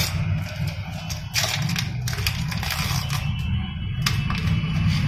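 Hands handling a replacement touch-screen glass panel and its plastic protective film: scattered light clicks and short crinkling rustles, over a steady low hum.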